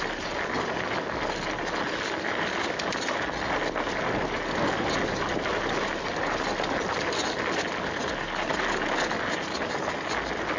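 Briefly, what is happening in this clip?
A WaltX Dune 1 fat-tyre bicycle rolling over a loose gravel track: a steady crunching hiss of the wide tyres on the stones, dotted with many small clicks, with wind on the microphone.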